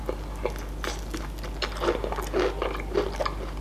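A person chewing a bite of crispy KFC spicy fried chicken, with irregular crunches of the breaded coating that come thicker from about a second in.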